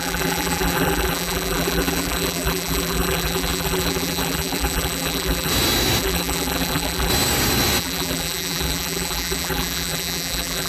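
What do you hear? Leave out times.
Steady roar of building ventilation and air-handling equipment.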